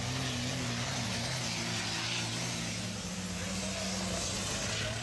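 Competition pulling tractor's engine running at full power: a loud, steady note over a wide rush of noise.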